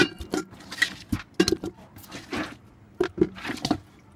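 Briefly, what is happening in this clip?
Raw beef trotter and shank pieces knocking and clattering against a steel pot as they are handled wet, in a string of irregular sharp knocks.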